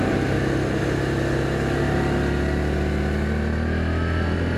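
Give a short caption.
Yamaha Grizzly 700 ATV engine running under way, its pitch rising and falling again and again as the throttle opens and eases off.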